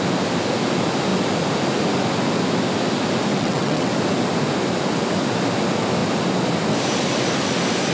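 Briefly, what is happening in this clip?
Hot steel rolling line: a loud, steady rushing hiss.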